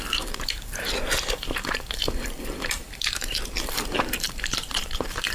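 Close-up crackling and snapping of a cooked slipper lobster's hard shell being pried and broken apart by hand, mixed with chewing of the firm meat, as a run of irregular small cracks.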